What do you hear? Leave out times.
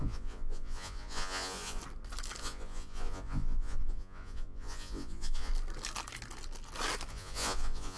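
Foil wrappers of 2015 Bowman Draft baseball card packs being torn open and crinkled, with cards being handled and shuffled, in irregular bursts.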